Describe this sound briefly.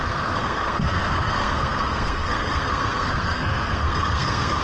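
Rushing whitewater of a high-water creek rapid around a kayak.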